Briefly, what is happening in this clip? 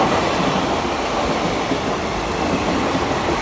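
Passenger express train hauled by a WAP-4 electric locomotive running past, a steady loud running noise of locomotive and coaches on the rails.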